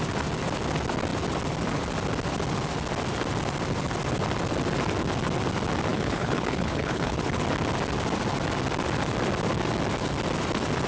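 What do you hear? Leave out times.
Steady, loud engine and rotor noise of a light helicopter in flight, heard from inside its cabin.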